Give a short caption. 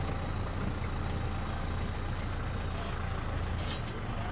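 Tractor and tower air-blast sprayer running steadily: a constant low diesel hum under a broad rushing noise.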